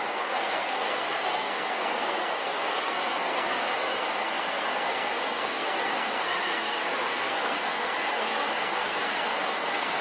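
A JR East 253-1000 series electric limited-express train rolling in along the station platform. Its wheels and running gear make a steady rumble with some rail clatter and faint wheel squeal.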